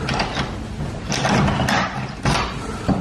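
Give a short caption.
A series of irregular wooden knocks and clunks: wooden doors being opened and shut and footsteps on the old house's wooden floor, which sounds at every step.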